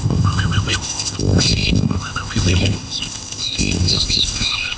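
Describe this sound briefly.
Black swans calling: a running string of short, high peeps and whistles, typical of cygnets.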